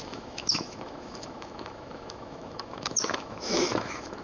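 White-faced capuchin monkey giving two short, high squeaks that fall in pitch, about a second in and again about three seconds in, while she brushes her teeth. Between them come faint clicks and a brief scratchy rustle of the toothbrush near the end.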